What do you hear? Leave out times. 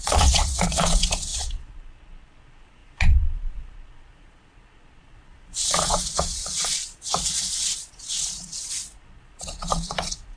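Kitchen handling sounds: a few short rustles and a knock.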